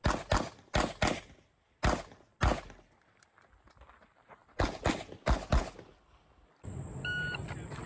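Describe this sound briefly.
9mm Glock 48 pistol firing a USPSA stage: sharp shots, mostly in quick pairs and bursts of up to four.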